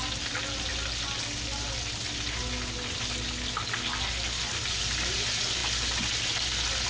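Breaded chicken breasts shallow-frying in hot oil in a cast-iron skillet: a steady sizzle of bubbling oil, with a few light clicks of a utensil touching the pan.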